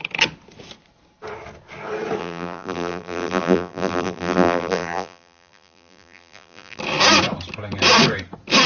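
Stainless steel decking screw being driven into a wooden stair tread without a pilot hole, the threads grinding through the wood in bursts. There is a quiet gap of about two seconds a little past the middle.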